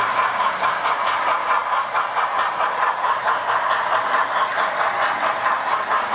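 Model railway train running along the track: a green model steam locomotive hauling Pullman coaches past, a steady motor whir with a fast, even clicking of wheels over the rails.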